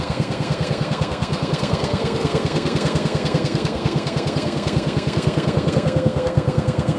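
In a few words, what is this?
riding mower engine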